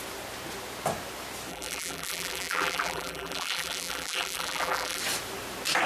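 Handling sounds on a tabletop: a paper sheet rustling and light knocks as a pen and small items are set down, in a string of short strokes with the loudest about six seconds in.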